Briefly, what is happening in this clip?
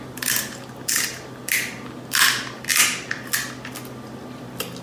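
Boiled crab leg shells being cracked open by hand and with the teeth.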